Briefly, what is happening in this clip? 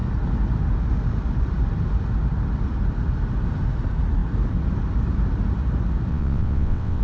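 Steady low rumble of a car driving along a paved highway: tyre and engine noise heard from inside the cabin.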